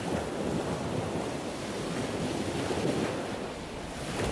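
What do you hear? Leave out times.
Wind buffeting the microphone in uneven gusts, mixed with the rush of sea surf.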